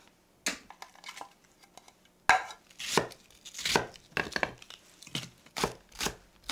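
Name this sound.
knife chopping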